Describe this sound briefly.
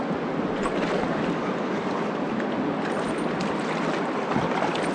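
Mountain river water rushing steadily.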